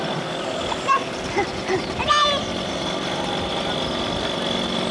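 A small moped engine running as the moped rides up close, its low steady note coming in about halfway through. Brief voices call out over it, the loudest a short, sharp cry about two seconds in.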